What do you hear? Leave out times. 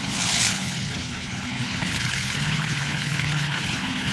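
ATV engines running and revving as the quads drive and slide through snow, their pitch rising and falling, over a steady hiss.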